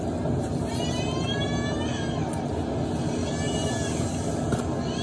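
An animal calling three times, short high calls that rise and fall in pitch, over a steady low rumble.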